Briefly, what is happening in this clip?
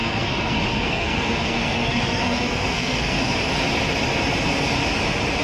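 E7-series Shinkansen train pulling out and accelerating, its traction-motor whine rising slowly and steadily in pitch over running noise that grows louder as the cars pass.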